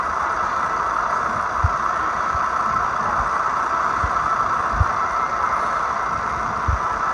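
Steady street traffic noise, a constant hum of vehicles and passers-by, with a few soft low thumps at irregular intervals.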